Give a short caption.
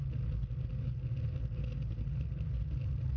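Cat D2 crawler's diesel engine running under load while it pulls a drag plough through the soil, with a steady hum and a regular rhythmic clatter.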